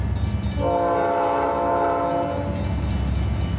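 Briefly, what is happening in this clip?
Norfolk Southern diesel locomotive's air horn sounding a series of long and short blasts for a grade crossing as the train approaches.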